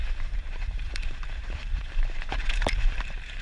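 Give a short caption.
Mountain bike riding fast down a dirt and gravel forest trail: tyres rolling over the ground under a steady low rumble.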